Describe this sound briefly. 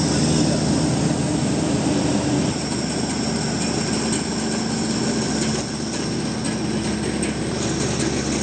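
Diesel engine of a heavily loaded Fuso tronton truck labouring up a steep grade in a low gear.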